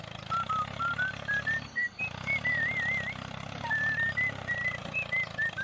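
Steady low engine-like running of a toy tractor, briefly dipping about two seconds in, with a string of short high chirping notes over it.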